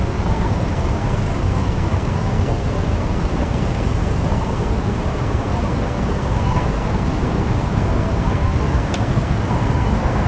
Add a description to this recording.
"Round midnight with sequencer and LOL in background in the time of COVID19" Soundscape, Chapter XCI of Ascolto il tuo cuore, città. I listen to your heart, city, Friday, May 29th 2020, eighty days after (but day twenty-six of Phase II and day thirteen of Phase IIB and day seven of Phase IIC) of emergency disposition due to the epidemic of COVID19. Start at 11:57 p.m. end at 00:01 a.m. duration of recording 33’42”